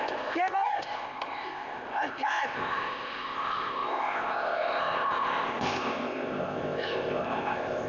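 Echoing sports-hall chatter during a taekwondo bout, cut by three short high-pitched shouts whose pitch rises and falls: one right at the start, one about half a second in, and one about two seconds in. A single sharp knock sounds about five and a half seconds in.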